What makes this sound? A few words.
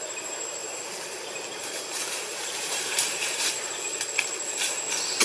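insects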